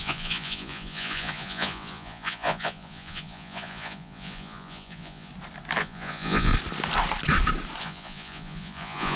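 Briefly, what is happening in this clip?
Soft rustling and crackling of grass, moss and forest litter as a gloved hand works around a king bolete and picks it.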